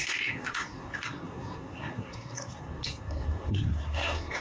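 Large hard-plastic building blocks clattering against each other as a hand rummages through a pile of them: a burst of clacking at the start, then scattered single clicks, with a dull thump just before four seconds in.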